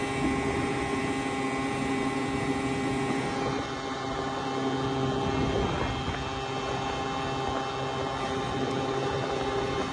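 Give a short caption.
Honda Spree scooter's small two-stroke single-cylinder engine running at a steady cruise with its pitch nearly constant, and wind rush over the microphone.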